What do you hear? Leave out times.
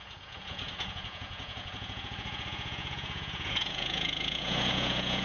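Woodland Mills HM126 bandsaw sawmill's gas engine picks up.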